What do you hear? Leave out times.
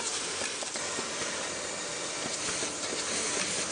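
Hot-air seam sealing machine blowing a steady hiss of hot air while it seals tape onto tent fabric, with a faint whine that comes and goes.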